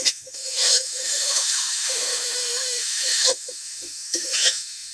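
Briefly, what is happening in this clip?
Jackfruit pieces sizzling in hot oil in a metal kadai while a metal spatula scrapes and clinks against the pan as they are stirred.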